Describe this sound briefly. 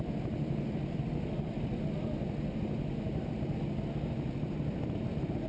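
Go-kart engines running, a loud, steady, unchanging noise heard through a camera mounted on one of the karts.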